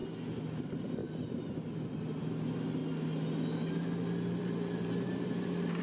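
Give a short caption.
Diesel engines of a motor grader and road rollers running as they work a dirt road bed.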